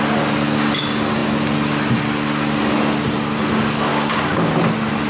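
Steady machine hum in a workshop, with a few light metallic clinks of hand tools and pump parts being picked up and set down on a steel bench.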